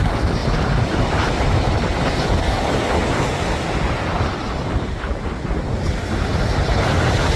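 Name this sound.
ocean waves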